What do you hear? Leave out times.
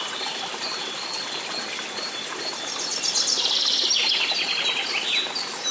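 Stream water rushing over rocks in small cascades, a steady wash, with a songbird singing over it.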